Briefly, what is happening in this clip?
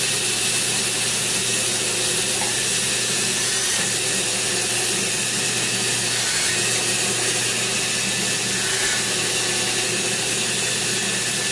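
Woodworking power saw running steadily at an even pitch while small strips of wood are cut.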